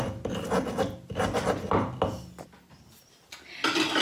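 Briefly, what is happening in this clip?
Stone pestle grinding garlic, salt, coriander and pepper into a paste in a stone mortar.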